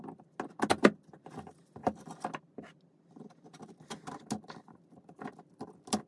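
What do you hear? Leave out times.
3D-printed plastic wheel and tyre parts being handled, fitted together and set down on a wooden sill.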